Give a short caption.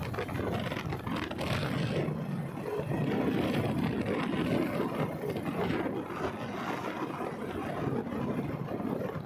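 Wind buffeting the microphone over a vehicle's running engine, heard while riding in the open on a moving vehicle.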